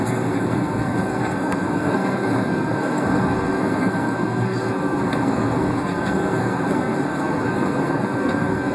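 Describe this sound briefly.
Steady cabin noise inside a Boeing 757 taxiing at low power: engine and air-conditioning hiss with a thin steady high whine.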